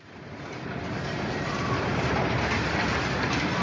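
Dense, steady mechanical noise of heavy machinery, fading in over about the first second.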